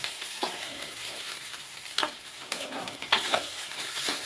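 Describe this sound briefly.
Fried rice sizzling in a wok while a metal spatula stirs and turns it, scraping and clinking against the pan.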